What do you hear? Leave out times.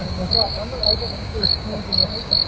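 Crickets chirping in a steady, even rhythm, a single high pitch repeating without pause through the night air.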